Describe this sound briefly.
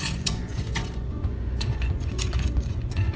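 Metal kitchen tongs clinking and scraping against an air fryer basket as pieces of fried chicken are lifted out: irregular clicks and short scrapes.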